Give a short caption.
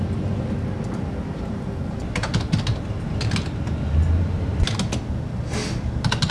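Typing on a beige PC computer keyboard.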